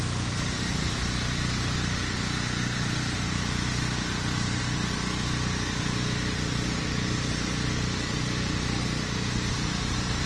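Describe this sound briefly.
A steady motor hum with a constant hiss, running evenly without change.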